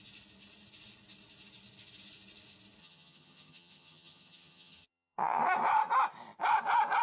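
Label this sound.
dog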